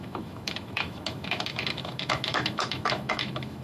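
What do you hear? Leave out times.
Plastic bump knob being screwed by hand onto a Murray M2500 string trimmer head.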